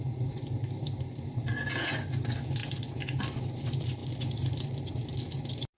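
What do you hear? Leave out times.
Breaded chicken donuts deep-frying in hot oil in a steel pot: loud, steady sizzling and bubbling, broken by a few short cuts.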